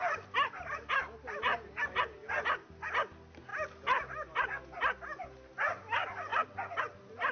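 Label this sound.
dog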